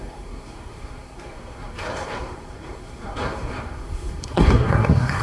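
Bowling ball crashing into the pins about four and a half seconds in, a sudden loud crash followed by a short clatter and rumble.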